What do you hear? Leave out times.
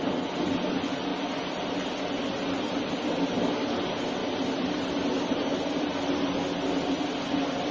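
Autopulit MA-250 automatic brush satin-finishing machine running: its abrasive brush wheel spins on an electric motor with a steady hum and hiss.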